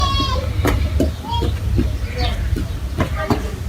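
A toddler's short, high-pitched squeal in the first half-second, then a few faint, brief voice sounds over a low, steady background rumble.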